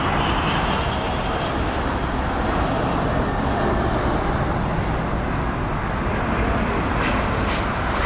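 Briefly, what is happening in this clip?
Four-engined Airbus A380 jet engines on final approach and landing: a steady, even roar.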